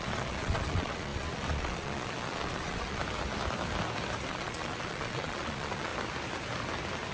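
Steady rain, a dense patter of small drop ticks.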